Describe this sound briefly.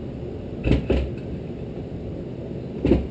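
Flywheel of a Tecumseh HSK70 small engine being set by hand onto the crankshaft and its key: about six short metal clunks and clicks at uneven intervals as it is lined up and seated.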